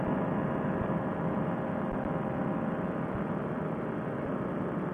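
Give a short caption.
Fresh Breeze Monster single-cylinder two-stroke paramotor engine running steadily at cruise power in flight, a constant drone over a haze of wind noise.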